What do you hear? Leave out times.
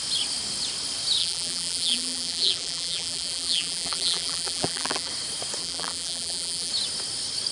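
Steady, shrill chorus of outdoor insects, with many short falling chirps over it throughout. A few faint knocks come from handling the phone.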